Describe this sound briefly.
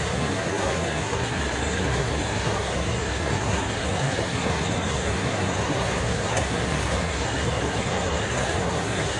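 Steady rushing noise of an Airbus A320ceo taxiing at idle after landing, heard from the cockpit.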